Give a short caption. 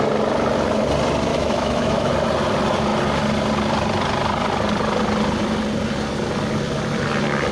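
Helicopter running close by as it descends and sets down: a steady, loud rotor chop with the turbine's whine over it.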